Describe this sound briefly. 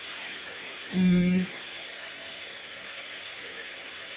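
Steady low hiss of a recording's background noise.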